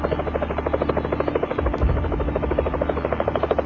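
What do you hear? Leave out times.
Helicopter rotor blades chopping with a fast, even beat over a steady low engine drone.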